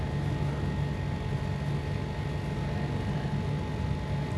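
Steady low hum with an even background hiss and a faint steady high whine, unchanging throughout.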